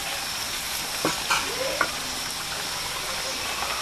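Pooris frying in hot oil in an iron kadhai, a steady sizzle with a few faint clicks.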